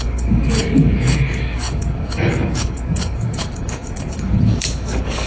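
Hairdressing scissors making a run of light, quick snips through long hair, about three a second, with one sharper snip about four and a half seconds in.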